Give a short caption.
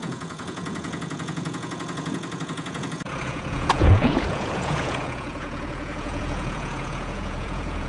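Truck engine running steadily with a fast even pulse.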